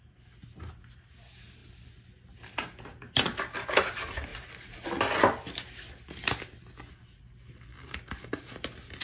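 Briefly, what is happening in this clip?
Paper and packaging rustling and crinkling in irregular bursts as a folded paper user manual is handled and unfolded.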